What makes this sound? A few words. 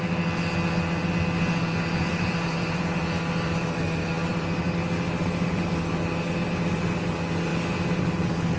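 snowmobile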